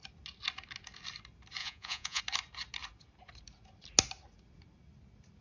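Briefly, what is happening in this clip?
Handling noise from a Super 8 movie camera: irregular clicks, taps and small scrapes of its parts and controls.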